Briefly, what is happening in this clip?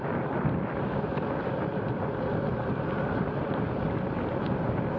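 Steady rush of wind on the microphone with tyre hiss from a bicycle riding on a wet road in the rain, and a few faint clicks.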